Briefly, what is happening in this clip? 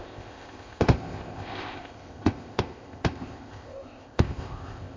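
Aerial firework shells bursting.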